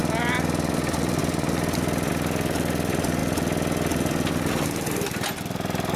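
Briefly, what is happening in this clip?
Engine of a red Snapper rear-engine riding mower running steadily as the mower creeps forward across grass.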